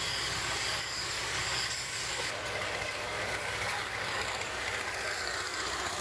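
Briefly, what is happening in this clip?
A heavy machine's engine running steadily at idle.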